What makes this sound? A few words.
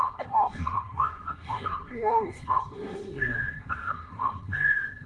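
whistling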